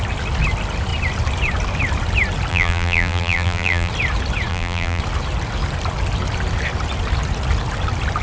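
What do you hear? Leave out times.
Shallow water trickling and flowing steadily.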